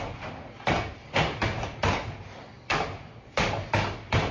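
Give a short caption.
Boxing gloves punching a hanging heavy bag.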